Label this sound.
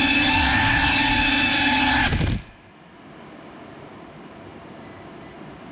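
drone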